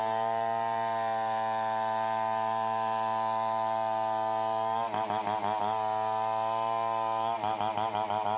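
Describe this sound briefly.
Two-stroke Stihl chainsaw running at high revs as it rips a coconut trunk lengthwise into lumber. Its note wavers early on.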